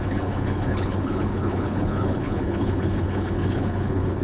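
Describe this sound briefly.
Car cabin noise while driving at steady speed: a steady low engine hum under tyre and road noise, with a few faint clicks.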